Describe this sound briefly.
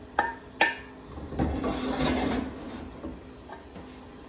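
Saucepans and a silicone spatula clinking and scraping on a gas stove while a butter-and-flour roux is worked out of a small pan.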